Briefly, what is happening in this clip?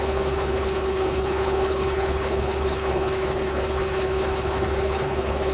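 Wooden boat's engine running steadily at a constant pace, a continuous mechanical hum.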